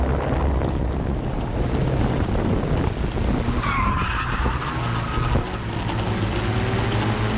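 Steady hum of a Yuneec Typhoon quadcopter's motors and propellers mixed with drift-car engine noise, and a drifting car's tires squealing briefly about three and a half seconds in.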